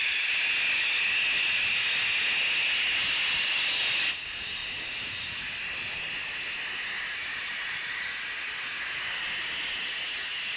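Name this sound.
steam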